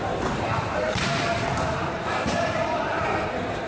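A volleyball being struck or hitting the court: a sharp smack about a second in and another just over a second later, over a background of voices.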